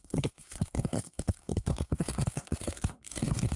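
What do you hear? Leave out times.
Plastic packaging on a toy box being torn open and crinkled by hand.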